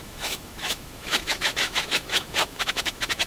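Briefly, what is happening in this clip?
Stiff brush scrubbing a wet, dirty plush stuffed toy on a tile floor.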